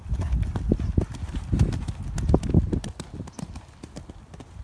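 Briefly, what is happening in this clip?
Horse's hooves cantering on a sand arena surface over a showjumping fence.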